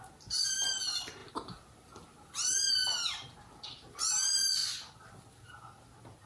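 Young kittens mewing: three high-pitched calls, each arching up and down in pitch and lasting well under a second, about a second and a half apart.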